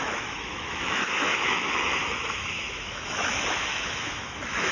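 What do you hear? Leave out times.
Small waves breaking and washing up on a sandy beach.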